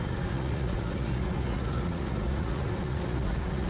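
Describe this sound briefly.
Steady road noise inside a car's cabin driving on a wet highway in heavy rain: tyres hissing on wet asphalt under a low, even rumble, with rain hitting the car.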